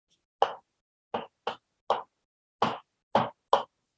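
Chalk writing on a blackboard: a run of about seven short strokes and taps, each a fraction of a second long.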